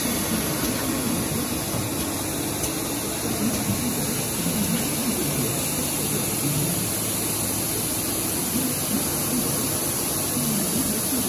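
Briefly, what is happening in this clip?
Cigarette-pack binding machine and its inspection conveyor running, a steady, even mechanical noise with a constant hiss over it.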